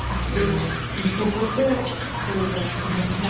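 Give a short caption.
Indistinct voices of people talking, low in level, over a steady low hum.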